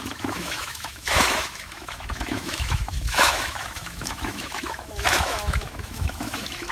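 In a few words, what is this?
water splashing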